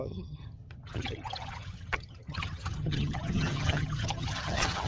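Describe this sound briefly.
Wet nylon gill net being hauled into a small boat and picked over by hand, with water dripping and sloshing.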